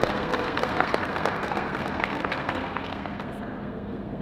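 Audience applauding, dying away toward the end.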